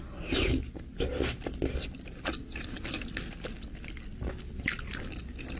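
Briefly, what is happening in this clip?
Spoon scooping and stirring through a bowl of oily chili broth with meatballs and beef tendon, close-miked: liquid sloshing and dripping, with irregular clicks of the spoon scraping the bowl and a couple of louder splashy scoops.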